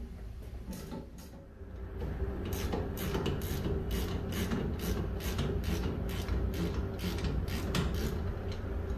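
Ratchet wrench clicking in repeated back-and-forth strokes, about three clicks a second after a quieter start, as a part of the hydraulic swing clamp that has been broken loose is unscrewed.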